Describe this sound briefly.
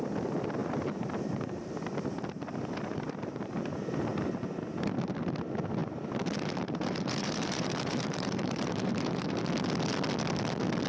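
Motorboat under way, its running mostly buried under loud wind buffeting the microphone.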